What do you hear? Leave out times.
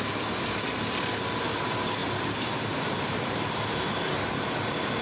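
Fendt Vario 820 tractor running under load with a Dragone Butterfly triple flail mulcher shredding a dry cover crop: a steady, loud mechanical drone with a whine from the machinery.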